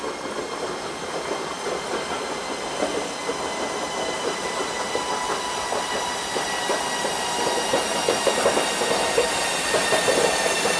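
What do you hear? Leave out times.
Passenger train's wheels rolling slowly over points, with a steady high-pitched squeal of several tones that sink slowly in pitch and a patter of clicks over the rail joints, growing louder as the train comes closer.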